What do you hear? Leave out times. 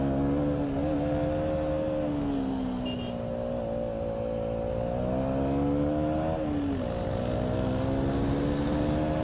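KTM Duke 200 motorcycle with an Akrapovic exhaust, its single-cylinder engine heard close from the rider's seat, revving up and down as it accelerates and shifts through the gears.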